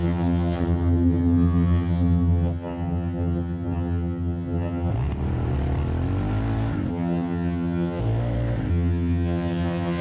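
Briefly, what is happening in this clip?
Quad ATV engine running hard as the quad rides along a dirt track, its pitch rising and falling with the throttle.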